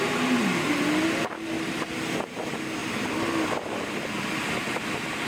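Air-suspension compressor of a 2011 Jeep Grand Cherokee Overland running as its Quadra-Lift air suspension raises the ride height, sped up: a steady hissing rush with a faint wavering hum.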